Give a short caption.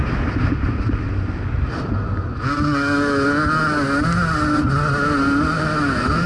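Yamaha YZ250 single-cylinder two-stroke motocross bike being ridden, its revs repeatedly rising and falling as the throttle is opened and closed.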